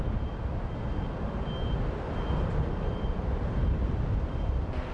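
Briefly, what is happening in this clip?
Wind buffeting the microphone in gusts, a heavy fluctuating rumble.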